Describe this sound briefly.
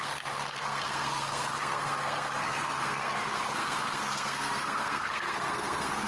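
Light helicopter's rotor and engine running steadily as it comes in and lands, with a constant low hum under a rushing noise that grows louder as it nears the pad.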